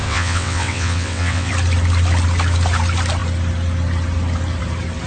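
Pool water splashing and trickling as a French bulldog puppy paddles its legs at the surface. The splashing stops a little over halfway through, leaving a steady low hum.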